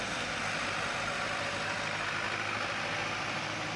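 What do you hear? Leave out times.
Engines of a procession of old farm tractors running as they drive past one after another, the engine note changing as each one passes.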